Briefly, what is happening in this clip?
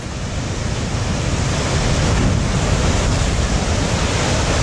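Heavy storm surf breaking and churning on a rocky shore, with strong wind buffeting the microphone.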